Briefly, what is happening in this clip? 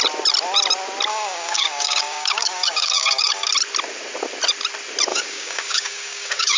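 Sped-up audio of lamb being worked onto a rotisserie spit by hand.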